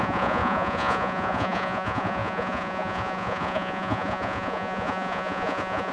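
Steady mechanical rumble of the Blue Star Paros passenger ferry's engines and thrusters as it manoeuvres in harbour, heard at a distance, with a few faint ticks between a half and one and a half seconds in.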